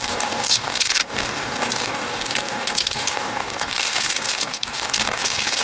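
Corrugated cardboard carton being ripped open by hand at its end: an irregular run of crackling rips and crinkles, a little louder at the start and about half a second in.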